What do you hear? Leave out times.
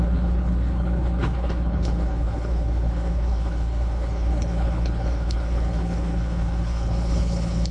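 Excavator engine running steadily.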